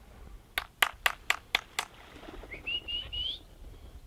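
Six sharp clicks in quick succession, about four a second, then a short whistled call that rises in pitch in three steps.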